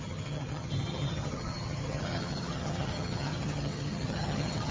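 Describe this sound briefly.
Street traffic noise with an engine idling steadily close by, amid a crowd's voices.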